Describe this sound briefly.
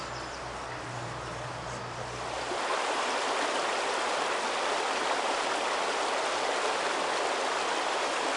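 River water rushing over a shallow, stony riffle in a steady rush.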